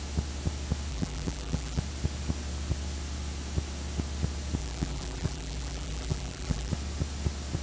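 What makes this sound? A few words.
hum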